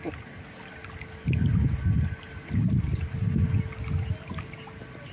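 Shallow river water splashing and sloshing at the bank in a few short surges as a hooked catfish is handled and grabbed at the water's edge.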